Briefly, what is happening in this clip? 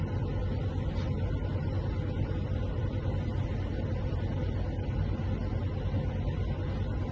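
Steady low rumble of a car heard from inside its cabin, engine and road noise with no sharp events.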